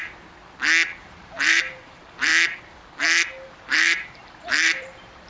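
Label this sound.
duck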